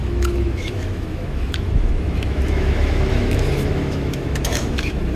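Metal spoon and fork clinking and scraping against a ceramic plate of rice, a scattering of light clicks, with a heavier knock about two seconds in, over a steady low rumble.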